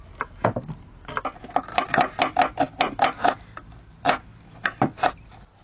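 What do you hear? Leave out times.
Knife chopping vegetables on a cutting board: irregular sharp knocks.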